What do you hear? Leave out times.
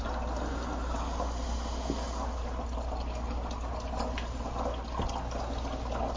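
Water trickling and running through the hoses and tank of a compost-heated water system, over a steady low hum.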